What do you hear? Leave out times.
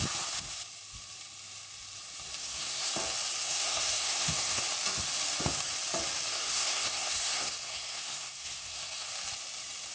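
A spatula stirring and scraping rice and egg in a nonstick frying pan.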